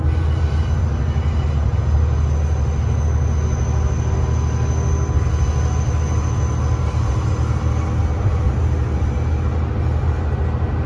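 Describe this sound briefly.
Diesel railcar KiHa 3710 heard from inside the car, with a steady low engine drone and rumble throughout.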